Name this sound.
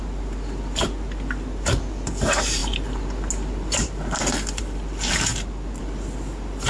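slime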